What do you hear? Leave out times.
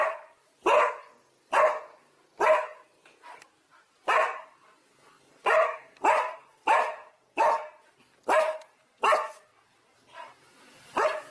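Siberian Husky barking again and again, short sharp barks often in quick runs of two or three with brief pauses between: alarm barking from a frightened dog.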